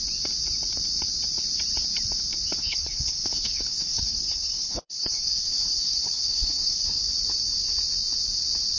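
Steady, high-pitched chorus of insects chirring, with light, quick footfalls of a runner on a dirt track. The sound cuts out for a moment about four and a half seconds in, then carries on the same.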